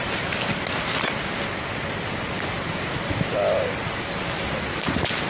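Steady high-pitched insect chorus of crickets, with a few short clicks and scrapes of dry twigs and leaves being cleared from the ground by hand and machete, near the start and again about four and a half seconds in.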